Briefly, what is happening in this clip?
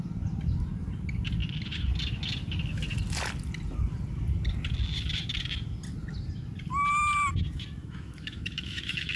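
Baby monkey calling with high, pitched coos.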